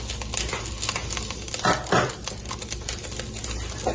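Metal tongs clicking and scraping against a crinkling aluminium-foil cup as a burning charcoal lump is set into it on top of the chicken, with two louder knocks about two seconds in.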